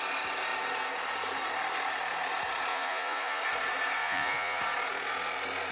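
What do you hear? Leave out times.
Table saw running and ripping a long, weathered board lengthwise, the blade cutting steadily through the wood.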